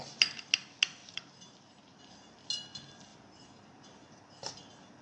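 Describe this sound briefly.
Edge of a white spatula cutting through an omelette onto a glass plate: sharp clinks and taps against the glass in irregular clusters.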